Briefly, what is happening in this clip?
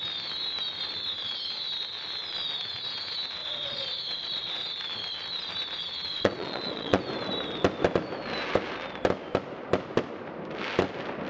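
Aerial fireworks display. Shells burst with sharp bangs over a crackling haze.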